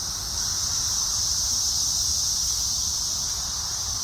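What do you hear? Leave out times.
A dense chorus of Brood X periodical cicadas.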